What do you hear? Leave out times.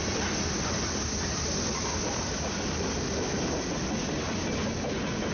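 Freight cars of a CSX mixed freight train rolling past at speed: a steady loud rumble and clatter of wheels over the rails.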